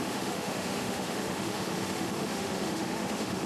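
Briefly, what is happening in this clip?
Shaking screener for animal feed pellets running: a steady, dense mechanical shaking noise with a low hum underneath as feed is sieved through it.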